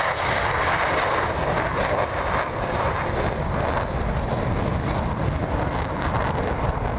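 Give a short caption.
Loud, steady jet engine noise from a formation of four F-16 fighter jets flying overhead.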